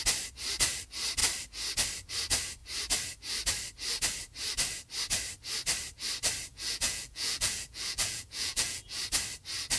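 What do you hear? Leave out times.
Kapalbhati (breath of fire) breathing.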